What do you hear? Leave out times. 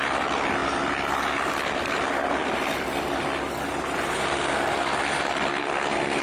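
Helicopter flying in and coming down to land.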